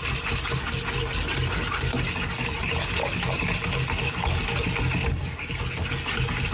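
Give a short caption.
A flat wire whisk beating sauce in a stainless steel saucepan.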